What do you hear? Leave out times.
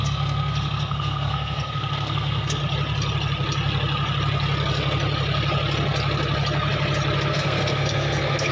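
John Deere tractor's diesel engine running under load as it drives a rotavator through hard, dry soil, with a steady whine above the engine note.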